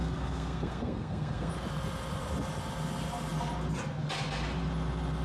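Forklift engine running steadily as the truck carries its load, with a brief hiss about four seconds in.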